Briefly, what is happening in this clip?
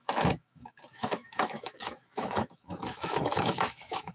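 A toy blister pack being opened by hand: the plastic bubble crackling and clicking and the cardboard backing tearing.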